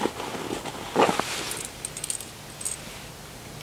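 Small pieces of metal gear clinking and ticking lightly as they are handled, with a brief louder knock or rustle about a second in.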